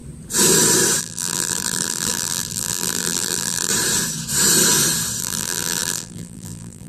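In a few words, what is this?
spray can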